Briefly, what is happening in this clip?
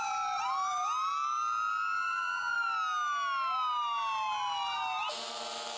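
A low vehicle engine rumble.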